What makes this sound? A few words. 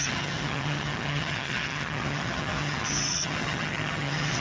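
engine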